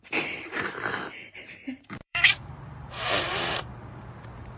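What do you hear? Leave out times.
Domestic cats.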